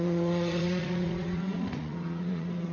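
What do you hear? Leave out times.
Rally car engine pulling hard on the stage.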